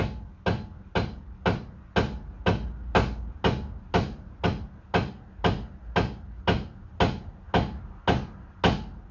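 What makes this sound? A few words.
hammer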